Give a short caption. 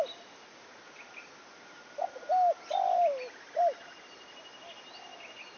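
Spotted dove cooing.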